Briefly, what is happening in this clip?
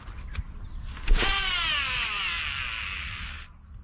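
A fishing reel's spool whirring as a lure is cast: a sudden swish.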